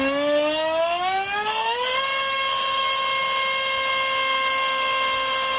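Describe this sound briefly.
Turnigy 2836 3200 kV brushless EDF motor spinning a 4.5x4.5 propeller on a thrust stand, powered by a 3-cell battery.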